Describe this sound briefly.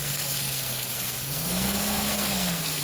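Chevrolet Suburban driving slowly past over wet, muddy ground.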